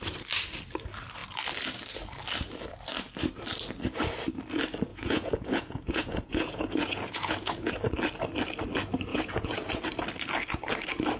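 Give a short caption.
Close-up chewing of raw gizzard shad, bones and all.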